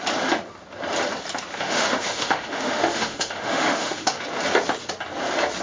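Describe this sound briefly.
Clear plastic bag or sheet crinkling and rustling in irregular handfuls as hands work inside it around a VW Beetle gearbox casing, with a few light knocks.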